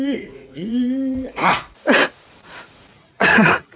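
A man's voice holds a long, steady drawn-out note, slides up into a second held note, then breaks into several short coughing bursts.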